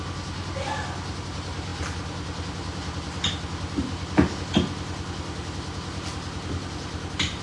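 A household machine running with a steady low hum and a fast, even rumble; the owner says it has become very noisy after a repair, for reasons she doesn't know. A few light clinks and taps from work at the kitchen counter come about halfway through and again near the end.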